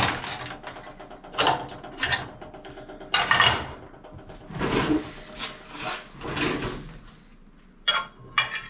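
Kitchen handling noises: a string of separate knocks, scrapes and clatters of cookware and utensils being moved, with a quick run of light clicks about seven and a half seconds in.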